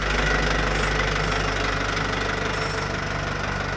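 Minibus diesel engine idling steadily while being warmed up, an even, close rumble.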